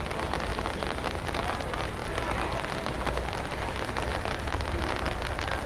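Steady rain falling, with many scattered sharp ticks of individual drops landing close by.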